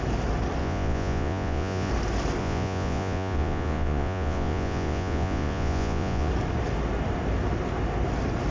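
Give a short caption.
Steady wind on the microphone over a low, constant machinery hum with a faint steady tone, typical of a ship's deck.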